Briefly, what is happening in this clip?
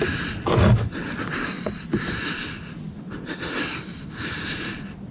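A hunter's quick, heavy breathing close to the microphone, each breath a short hiss in or out, from the excitement of watching for a deer.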